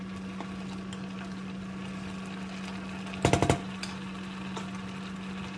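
Chicken with annatto cooking in a pan, a soft steady sizzle over a low hum. About three and a half seconds in, a quick clatter of four or five strikes of a utensil against the pan.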